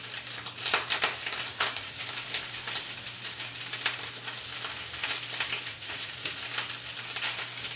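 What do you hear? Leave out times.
Food sizzling in a hot frying pan, starting suddenly as it goes in and getting louder later on, with sharp knocks of a utensil stirring. A few short high beeps sound just as the sizzling starts.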